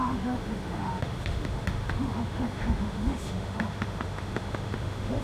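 A quiet, low voice murmuring, with a scattered run of sharp clicks and taps.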